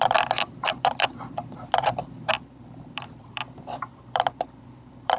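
Irregular sharp clicks and knocks, some in quick runs of two or three, from a fishing reel and tackle being worked while fighting a hooked fish.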